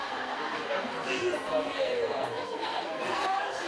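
A crowd of people chattering at once, many voices overlapping into an indistinct hubbub with no single speaker standing out.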